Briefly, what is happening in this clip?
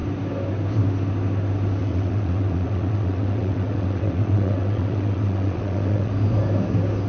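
Cabin noise inside a moving Union Pearson Express diesel multiple-unit train: a steady low hum over even running noise from the wheels on the track.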